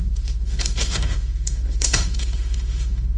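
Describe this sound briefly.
Irregular clicks, rattles and crinkles as a grease gun's flexible hose.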